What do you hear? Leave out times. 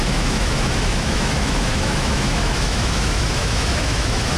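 Loud, steady rush of a tall waterfall in full monsoon flow, heard close to where the water crashes down, deepest in the low end.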